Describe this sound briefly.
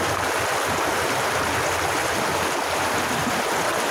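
Shallow stream flowing over rocks in a riffle, a steady rushing burble of water.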